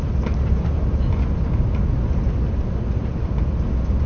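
Airliner cabin noise as the jet rolls along the runway after landing: a steady low rumble of engines and wheels, with a few faint ticks and rattles.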